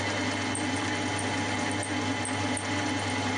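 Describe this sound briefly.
Milling machine running a 60-degree dovetail cutter through a steady cut along a model lathe saddle, a continuous motor-and-spindle hum with the grind of the cut.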